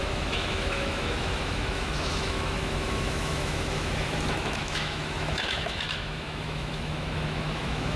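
2014 Corvette Stingray's 6.2-litre LT1 V8 running at low speed as the new car drives off the end of the assembly line, a steady low rumble over factory hum. A few sharp metallic clanks come about five and a half seconds in.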